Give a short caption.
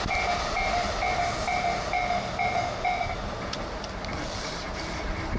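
JR East E233-series Keihin-Tohoku Line electric train passing close by.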